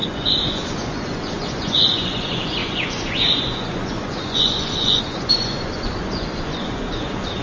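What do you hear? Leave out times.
Outdoor nature ambience: birds chirping in short calls over a steady background hiss.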